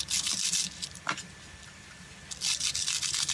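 Water-brush bristles brushing ink across plastic bubble wrap in two runs of quick scratchy strokes, with one short sharp tick about a second in.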